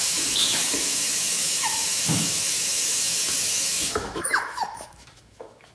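Running water hisses steadily and stops abruptly about four seconds in. A six-week-old Shih Tzu puppy gives short, high whimpers and cries over it, one falling cry right after the water stops.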